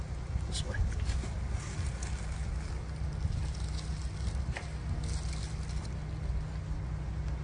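Plastic beehive frame being lifted out and set back into a hive box: a few light clicks and rustles over a steady low rumble.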